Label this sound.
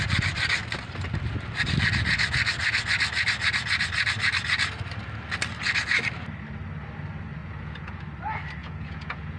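metal scraping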